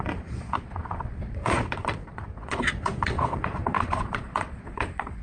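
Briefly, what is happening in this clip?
Irregular clicks, taps and scraping as hands work plastic interior trim and tubing inside a car, with a few sharper knocks among lighter clatter.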